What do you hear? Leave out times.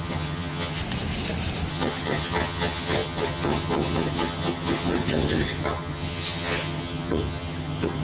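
Hand tools working on an ATV carburetor: a screwdriver and metal parts clicking, scraping and rattling.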